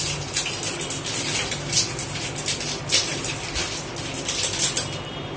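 Spoon scooping biryani masala powder from its container: short, irregular scratchy scrapes, several a second.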